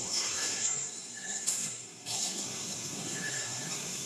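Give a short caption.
Plastic bag-making machine with a servo-driven impulse sealer, running through its cycle. There is a steady hum.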